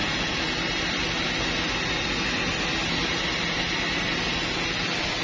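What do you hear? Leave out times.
Vertical band sawmill running steadily as its blade saws along a large teak log.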